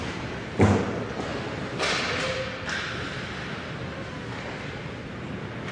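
Ice hockey play close to the net: a sharp thud about a second in, then a hissing scrape of skate blades on the ice about two seconds in, with a smaller scrape and a click later.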